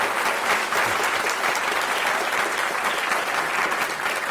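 A crowd applauding steadily with dense, sustained clapping.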